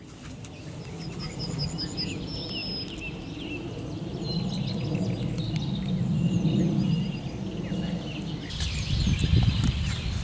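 Open-air ambience of small birds chirping and singing in quick short calls over a steady low rumble. In the last few seconds, rustling and clicks from close handling join in.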